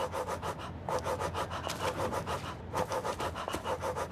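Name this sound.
percussion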